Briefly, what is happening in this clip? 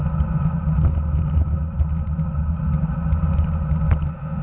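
Steady rush of wind and road noise picked up by a camera mounted below a road bike's handlebars while riding, with a few sharp knocks from jolts in the road.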